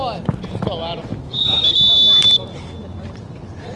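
Referee's whistle blown once, a single high blast of about a second that starts about one and a half seconds in, with a sharp click just before it cuts off. Men's voices talk just before it.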